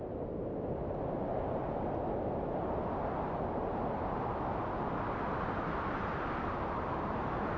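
Steady rushing wind noise with no motor whine in it, building over the first second or two, then holding level until it cuts off abruptly at the end.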